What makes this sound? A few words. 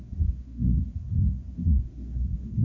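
low pulse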